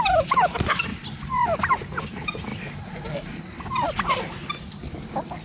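Domestic turkeys calling close by with a scatter of short, high, falling chirps, several in quick runs.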